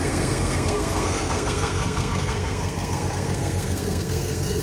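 Wheat thresher running steadily, together with the engine that drives it: a constant low machine hum under a rushing noise.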